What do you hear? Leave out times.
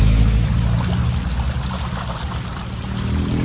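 Shallow stream water flowing and splashing as a person washes in it, scooping and pouring water over herself.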